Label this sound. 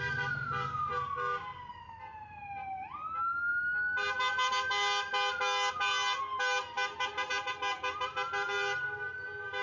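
siren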